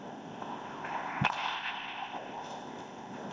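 A baseball bat hits a ball once with a single sharp crack about one and a half seconds in, followed by a brief echo through the large indoor hall.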